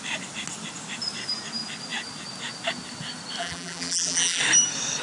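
Rosellas chirping faintly in short high notes, with a thin high whistle held for several seconds and a louder, harsher burst about four seconds in.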